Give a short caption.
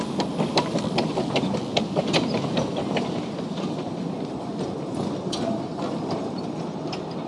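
A 2 ft narrow-gauge steam train passing at close range.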